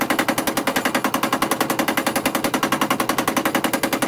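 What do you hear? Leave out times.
Power hammer striking a hot damascus billet, forge-welding and drawing it out. A few single blows speed up into a long run of rapid, continuous blows.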